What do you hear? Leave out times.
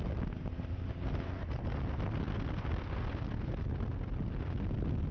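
A 1200 cc motorcycle engine heard from the rider's seat, accelerating out of bends.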